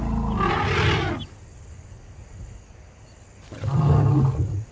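Lions growling and snarling at a charging elephant: a harsh snarl in the first second and a half, then a deeper growl about four seconds in.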